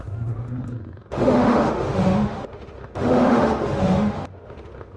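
A lion roaring twice. Each roar is loud and rumbling and lasts about a second and a half; the first comes a little over a second in and the second about three seconds in.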